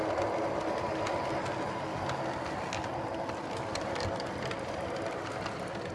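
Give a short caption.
MTH model subway train pulling away along its track.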